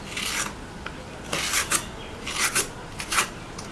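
Hand vegetable peeler scraping the skin off a raw green plantain, in short separate strokes about once a second.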